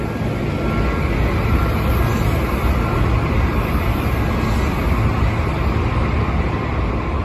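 Sotetsu electric train starting to pull out of the station, its motors and wheels making a steady, loud rumble with a low hum as it slowly moves off.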